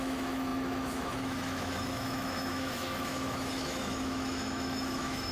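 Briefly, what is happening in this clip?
Class 66 diesel locomotive's two-stroke V12 engine running under power as it hauls a container freight train past, its engine note rising slightly.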